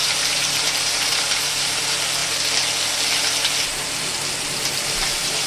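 Spice paste sizzling and crackling steadily in hot oil in a kadai, over a steady low hum.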